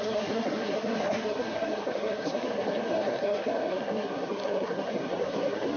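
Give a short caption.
Denis Cimaf 180D forestry mulcher rotor drum spun at about 600–700 RPM by a two-horsepower electric motor through a pulley, running with a steady hum made of several held tones. The noise comes from the drive-side (pulley-side) drum bearing, which the owner takes to be shot.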